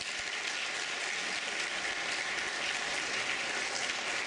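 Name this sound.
applause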